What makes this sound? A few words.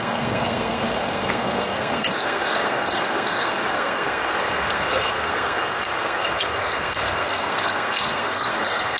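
cricket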